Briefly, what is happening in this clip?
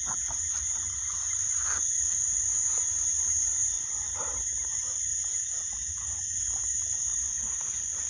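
Steady insect chorus: a continuous high-pitched trill that does not break, with faint scattered clicks lower down.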